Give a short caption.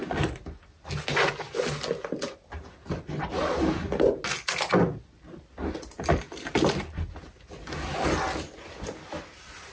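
Canvas tote bag being packed with a laptop, tablet and mouse: cloth rustling with a series of light knocks as the items go in and touch the table.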